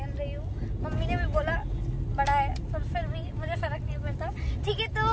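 A woman talking inside a moving car, over the steady low rumble of the car's cabin road and engine noise.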